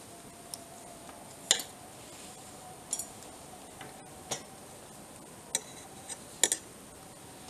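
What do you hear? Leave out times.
Knitting needles clicking against each other as stitches are worked and the piece is handled.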